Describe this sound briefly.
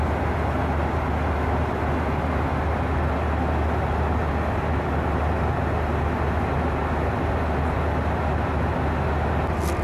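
Steady cabin noise of a Boeing 737-800 in flight.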